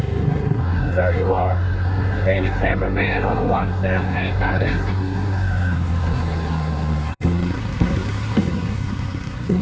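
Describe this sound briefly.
Small dirt bike engine running on a rough track, its pitch stepping up and down as it is ridden, with voices over it in two stretches.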